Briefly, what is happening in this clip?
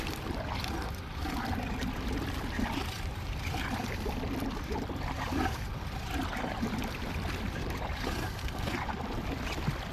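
Steady wind rumble on the microphone over water splashing and lapping beside a small boat, as a hooked fish thrashes at the surface next to the landing net.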